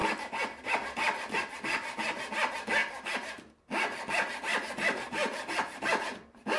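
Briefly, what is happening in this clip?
Veritas 14-teeth-per-inch rip-pattern backsaw crosscutting a 3/4-inch vertical-grain fir board with light, quick back-and-forth strokes. The sawing comes in several runs with short pauses between them.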